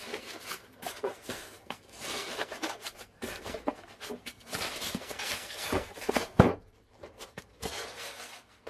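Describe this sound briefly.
Foam packaging being handled as white foam end caps are pulled off a foam-wrapped cutting machine. There are irregular scraping and rustling noises and a few sharp knocks.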